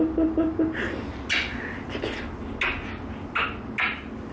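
A woman gives a short giggle, then makes a few short, sharp kissing smacks about a second apart.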